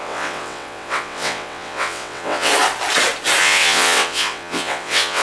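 Cardboard shipping box being torn open by hand: a few short rips and scrapes, then a louder run of tearing and rustling in the middle as the flaps are pulled apart.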